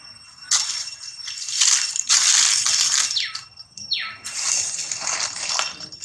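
Dry fallen leaves crunching and rustling underfoot in two long stretches, with a brief falling squeak about three and a half seconds in.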